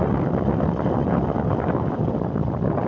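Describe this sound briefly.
Motorcycle running steadily while riding along a road, with wind buffeting the microphone.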